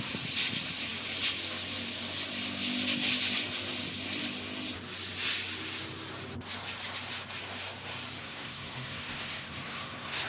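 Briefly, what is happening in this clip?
Airbrush spraying paint onto a plastic scale-model Humvee body.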